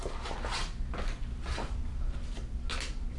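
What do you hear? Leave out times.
Objects and test cards being picked up and handled on a countertop: a string of irregular short knocks, clicks and rustles over a low steady hum.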